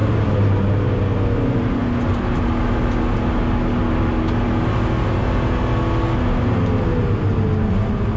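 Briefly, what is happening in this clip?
BMW E46 M3's 3.2-litre straight-six engine heard from inside the cabin while driven on track.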